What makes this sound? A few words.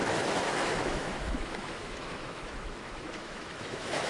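ocean waves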